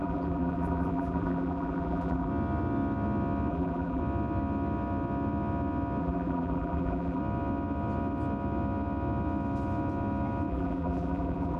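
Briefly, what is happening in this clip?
Airbus A320 cabin during the climb after takeoff, over the wing: the CFM56 turbofan engines and the airflow make a steady, loud drone with a hum of several steady tones. It does not change.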